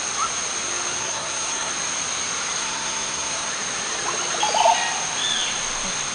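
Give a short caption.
Rainforest ambience: a steady rush of running water under a constant high insect drone.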